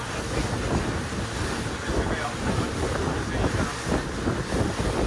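Wind buffeting the microphone on a moving boat, over the rush of water along the hull.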